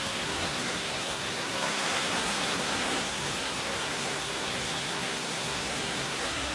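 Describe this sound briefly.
City plaza water fountain.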